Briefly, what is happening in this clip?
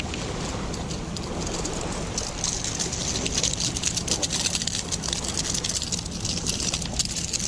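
Wind buffeting the microphone over sea surf washing against breakwater rocks, a steady rushing with a low rumble.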